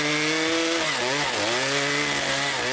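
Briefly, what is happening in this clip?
Two-stroke chainsaw revving with the throttle blipped up and down.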